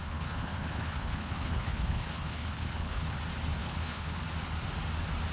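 Steady outdoor background noise with a low rumble and a faint thin high tone above it, unchanging throughout.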